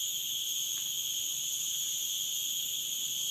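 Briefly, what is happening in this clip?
Steady chorus of forest insects: several shrill, high tones layered and held without a break.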